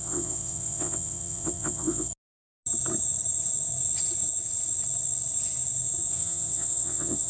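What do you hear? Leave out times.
Steady, high-pitched chorus of insects shrilling without a break.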